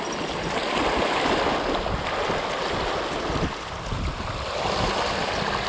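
Small waves surging over and draining off a rocky shore shelf, with wind rumbling on the microphone.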